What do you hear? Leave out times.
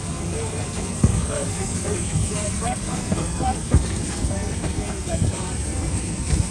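UH-60 Black Hawk helicopter running on the ground: a steady low rotor and engine noise with a thin high turbine whine. Gear knocks against the cabin as soldiers climb aboard.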